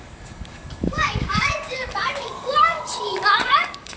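A young child's high-pitched excited squeals and cries, a string of short calls that rise and fall in pitch, starting about a second in.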